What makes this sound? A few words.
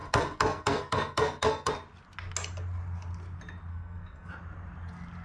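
hammer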